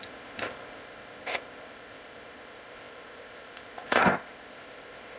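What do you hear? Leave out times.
A few faint, scattered clicks and taps of hands handling paper embellishments and a small glue bottle on a wooden tabletop.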